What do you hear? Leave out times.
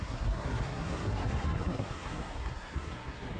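Wind buffeting the microphone in a low, uneven rumble, with surf washing on the shore behind it.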